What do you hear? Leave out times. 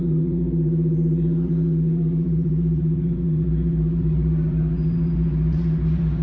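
Large Korean bronze bell ringing on after a single stroke of its hanging wooden log striker: a deep, steady hum made of several tones.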